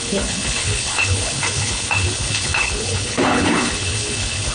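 Onion, garlic and ginger sizzling in hot oil in a wok, stirred with a wooden spoon that knocks against the pan a few times, with one louder burst of stirring about three and a half seconds in.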